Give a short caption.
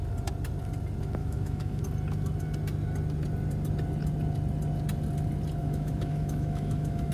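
Car engine idling, heard from inside the cabin as a steady low hum, with a few small clicks.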